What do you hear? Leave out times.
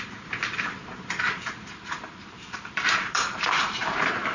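A cat batting the ball around a Catit Senses Super Roller Circuit, a plastic track toy: irregular clicks, knocks and rattles of the ball and paws against the plastic.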